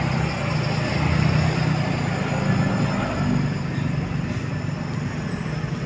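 Diesel engine of a UD Quester ready-mix concrete mixer truck running as the truck drives slowly past close by, a steady low drone that eases off a little about halfway through as it moves away.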